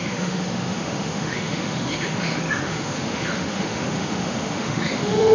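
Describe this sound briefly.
Rainforest ambience: an even hiss with scattered bird chirps.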